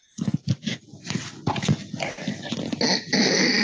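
A dog making noise over video-call audio, in irregular bursts that grow louder and longer in the last second.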